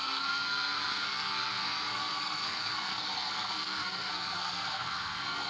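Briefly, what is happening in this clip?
Ski-Doo Mach Z 1000 SDI snowmobile's two-stroke engine running at steady cruising speed, heard from the rider's seat with a constant rush of wind and track noise, the engine pitch rising and falling only slightly.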